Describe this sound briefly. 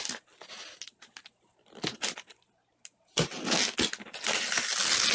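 Paper wrapping and plastic tape being cut and torn off a cardboard shipping box.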